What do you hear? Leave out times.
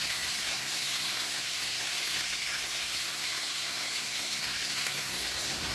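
Two whole tilapia deep-frying in hot oil in a wok: a steady, even sizzle.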